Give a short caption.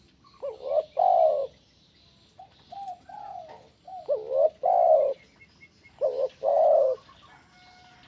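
Spotted dove cooing.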